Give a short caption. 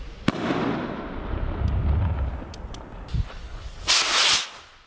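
Two varas de trueno (stick-mounted thunder rockets) fired one after the other.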